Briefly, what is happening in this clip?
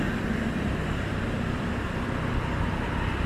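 Road traffic heard from a car driving through town streets: a steady low engine and road hum.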